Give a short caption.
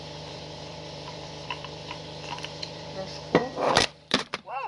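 Wooden pepper mill being twisted, peppercorns cracking in scattered small clicks over a steady background hum.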